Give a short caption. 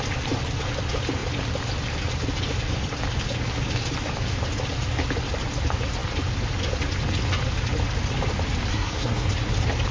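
Steady water sound, an even rushing wash with faint scattered ticks, played as a continuous ambient background track.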